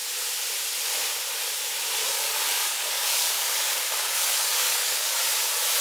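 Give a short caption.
Scattered light taps and clicks over a steady high insect trill.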